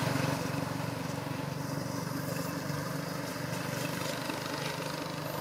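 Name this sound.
vehicle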